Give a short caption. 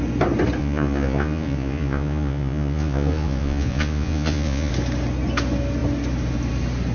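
Hyundai hydraulic excavator's diesel engine running steadily while it works.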